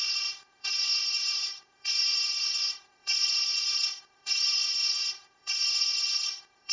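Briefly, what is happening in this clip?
Cell phone ringing with a ringtone made from a recording of a Dover elevator's loud buzzer, played through the phone's small speaker.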